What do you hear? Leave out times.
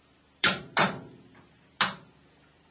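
Hammer tapping a steel pin punch to knock a stuck brass gib-lock pad out of a lathe slide from the back.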